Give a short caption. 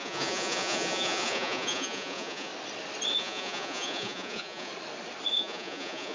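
Steady rumbling hubbub of a busy exhibition hall.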